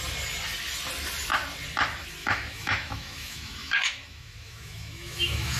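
Six sharp knocks with a short ring, spaced about half a second apart with a close double knock near four seconds, as a billhook with its hot tang set in a wooden handle is knocked down against a wooden block to drive the handle home. A steady hiss comes before the knocks.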